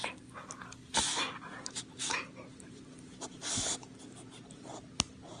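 Boxer dog mouthing and chewing on a hand held at its muzzle: irregular breathy snuffles and rubbing noises, with two sharp clicks, one about a second in and one near the end, over a faint steady hum.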